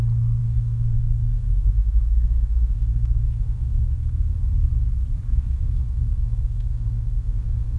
Etang des Vaccarès, eastern shore, Saintes-Maries-de-la-Mer, Frankreich - Flamingoes, waves and traffic
On the eastern shore of the Etang des Vaccarès at noon. In between various sounds of cars and motorbikes passing on the gravel road behind, sounds of waves and calls of the distant flamingoes can be heard. Binaural recording. Artificial head microphone set up on some rocks on the shore, about 3 meters away from the waterline. Microphone facing west. Recorded with a Sound Devices 702 field recorder and a modified Crown - SASS setup incorporating two Sennheiser mkh 20 microphones.
France métropolitaine, France, October 2021